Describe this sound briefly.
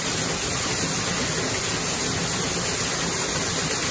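Small waterfall pouring onto rocks in a mountain stream.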